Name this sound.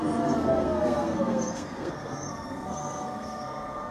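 subway train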